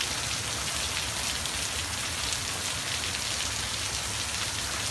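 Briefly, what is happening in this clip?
Steady heavy rain falling on a concrete yard and leafy shrubs: a dense, even hiss full of fine drop ticks.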